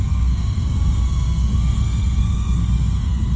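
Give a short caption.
DJI Neo mini drone's propellers whining steadily in flight, a few fixed pitches that shift slightly now and then, over a loud low rumble.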